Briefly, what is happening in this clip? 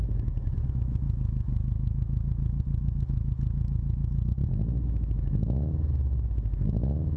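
1998 Subaru Forester's swapped-in JDM STI turbocharged boxer four, heard at the tailpipe of a 3-inch catless turboback exhaust, revved in short throttle blips that rise and fall back quickly.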